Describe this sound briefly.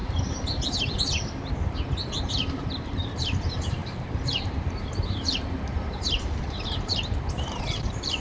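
Small songbirds chirping many times in quick, short falling notes, with a few rapid trills, over a steady low rumble.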